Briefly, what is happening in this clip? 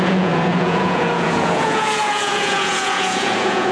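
Race cars passing one after another at speed, a nearly continuous engine note whose pitch drops as each car goes by, several times over.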